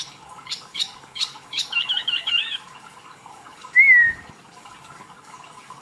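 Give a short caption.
Caged wambi mini songbird singing in bursts of fast, rattling trills and chattering phrases, broken by pauses and single short down-slurred whistles.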